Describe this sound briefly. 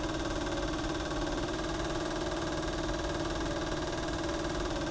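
Film projector running: a steady mechanical hum that does not change.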